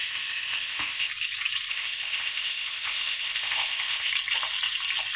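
Whole yellowtail fish frying in hot oil in a frying pan: a steady sizzle with scattered small crackles and pops, cutting off suddenly at the end.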